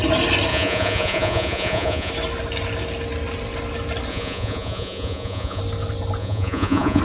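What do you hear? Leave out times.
Commercial toilet's chrome flushometer valve flushed by its handle: a sharp clunk as the valve opens.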